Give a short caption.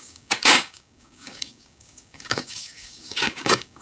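Handling noise from a cordless power tool and its battery: hard plastic knocks, scrapes and clicks as a 20V lithium-ion battery pack is slid onto a SKIL brushless reciprocating saw and the saw is turned over in the hands.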